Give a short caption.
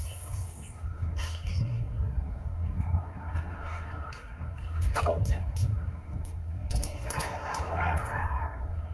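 A spinning-reel fishing rod being cast and worked.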